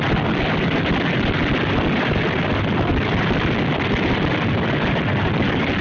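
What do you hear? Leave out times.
Fireworks finale: a continuous barrage of exploding shells and crackling stars, the bangs so rapid that they merge into one steady, loud din that overloads the microphone.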